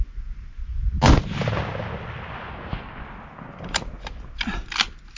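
A single scoped hunting rifle shot about a second in, its report echoing and fading away over the next couple of seconds. Near the end come several quick metallic clicks as the bolt is worked to chamber another round.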